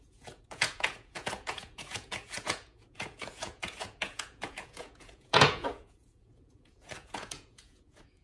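Deck of tarot cards shuffled by hand: a quick run of sharp clicks as the cards slap together, with one louder knock about five and a half seconds in and a few more clicks before it stops near the end.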